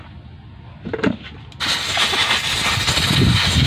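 A light click of handled parts, then about two seconds in a loud, steady hiss from a pressurised nozzle begins, as when a workshop blows or sprays down engine parts.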